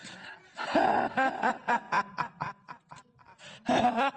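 A woman's staccato "hihihi" cackling laugh, the horror-sound laugh of a kuntilanak ghost. It comes in two bouts, one starting about half a second in and another about three and a half seconds in.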